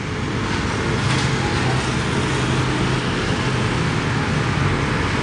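Steady road-vehicle noise: a running engine's low hum under a continuous rushing noise.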